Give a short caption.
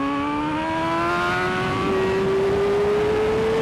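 BMW S1000RR inline-four race bike engine heard from onboard at speed, with wind rushing over the microphone.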